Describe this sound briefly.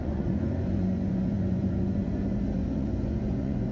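Polaris side-by-side's engine running on the move, its pitch climbing and falling repeatedly as the throttle is worked, with a steady rush of wind and road noise.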